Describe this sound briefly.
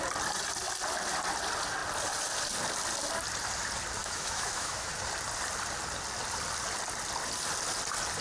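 Swimming-pool water lapping and splashing.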